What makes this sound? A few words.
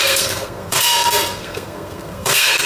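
BB pistol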